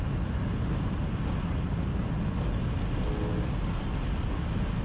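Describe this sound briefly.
Amtrak GE P42DC locomotive's horn blowing the grade-crossing signal: long, long, short, long, in a chord of several tones. It comes over the steady rumble of road and wind noise in a car keeping pace with the train.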